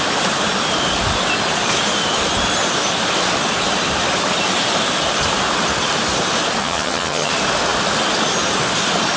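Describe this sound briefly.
Small stream flowing and splashing over a low drop at a fallen log into a pool: a steady rush of water.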